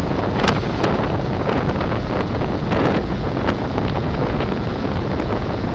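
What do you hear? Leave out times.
Heavy wind buffeting the microphone of a motorcycle riding at highway speed.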